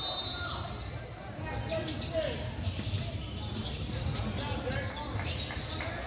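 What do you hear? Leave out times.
A basketball bouncing on a hardwood gym floor during a game, amid steady chatter and calls from players and spectators, echoing in the large hall.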